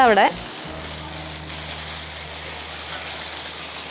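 Garden hose spraying water onto leafy plants: a faint, steady hiss. A woman's voice, singing a phrase, ends about half a second in.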